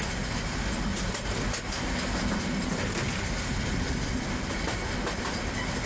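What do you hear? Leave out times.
LHB passenger coaches running at speed, heard from aboard the train: a steady loud rumble of wheels on track, with irregular clicks of wheels over rail joints.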